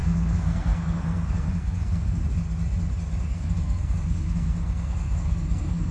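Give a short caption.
The 1951 Chevrolet 3100 pickup's engine idling steadily.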